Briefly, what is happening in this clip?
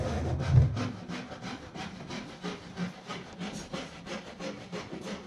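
Cordless drill driving a screw through a drawer channel into a wooden cabinet side.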